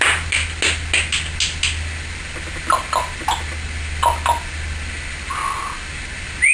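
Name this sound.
parrot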